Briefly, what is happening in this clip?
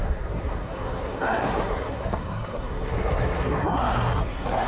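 Sea waves washing against shoreline rocks, with wind rumbling on the microphone.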